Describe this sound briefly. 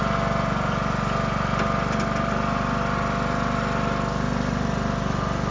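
John Deere L100 riding mower's 17 hp OHV engine, running with its governor removed: it idles with an even, rapid putter.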